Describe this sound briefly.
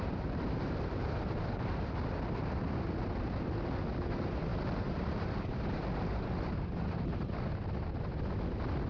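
Mk4 Ford Fiesta stock car's engine running hard under race load, heard inside the stripped-out cabin along with wind and road noise. It is loud and continuous, and the engine pitch shifts a little now and then.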